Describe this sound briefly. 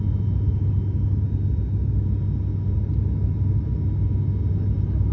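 Cabin noise of an ATR 72-600 turboprop in flight: its propellers and Pratt & Whitney PW127 engines make a loud, steady, deep drone with a faint even whine above it.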